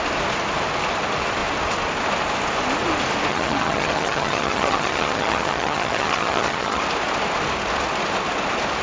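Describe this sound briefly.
A steady, even hiss without pauses or distinct strokes.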